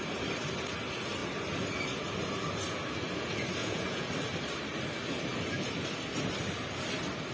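Tank wagons of a freight train rolling past, their steel wheels on the rails making a steady rolling noise.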